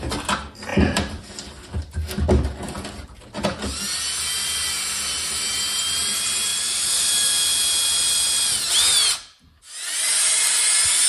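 A few knocks and clatters of handling wood and screws, then an orange Ridgid cordless drill runs steadily for about five seconds, winds down, and starts again for a second run, driving into the wood.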